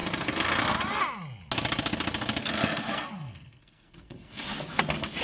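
Pneumatic impact wrench hammering on the rear sway bar bolts in two runs of about two seconds each, the air motor winding down in a falling whine after each run. A few sharp metal clinks follow near the end.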